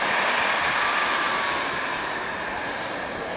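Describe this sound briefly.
Radio-controlled model jet's engine whining on the ground.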